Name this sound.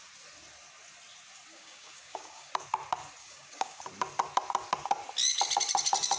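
spoon stirring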